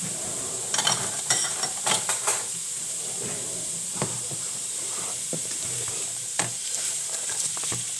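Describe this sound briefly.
Food sizzling steadily in a frying pan while a plastic spatula stirs it, scraping and knocking against the pan now and then.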